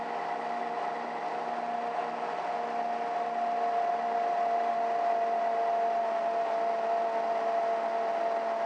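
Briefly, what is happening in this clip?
Interior running sound of a Mercedes-Benz O530 Citaro city bus under way.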